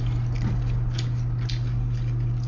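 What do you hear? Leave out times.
Eating at a table: scattered small clicks and smacks of chewing and utensils, over a steady low hum.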